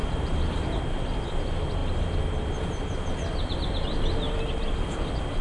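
Steady low rumble of outdoor background noise, with a quick run of short, high bird chirps a little past halfway.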